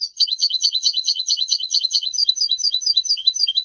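European goldfinch singing: a fast run of repeated high, down-slurred notes, slowing slightly about halfway through.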